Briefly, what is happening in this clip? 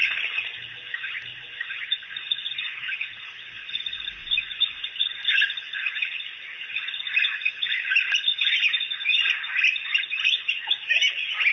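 African wild dogs giving a continuous stream of high-pitched, overlapping twittering chirps and squeals while the pack feeds at a kill.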